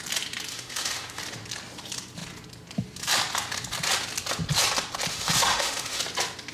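Plastic wrapper of a trading-card pack being torn open and crinkled by hand, with a few louder crackles in the second half.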